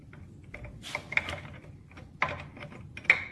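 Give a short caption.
Triumph gearbox gears, shafts and shift forks being handled and set down on a workbench: a string of irregular metal-on-metal clicks and clinks, some with a short ring.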